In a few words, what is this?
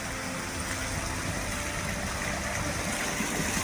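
stream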